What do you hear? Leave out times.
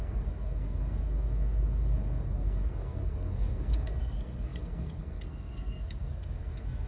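Steady low rumble of a car driving on a city road, heard from inside the cabin.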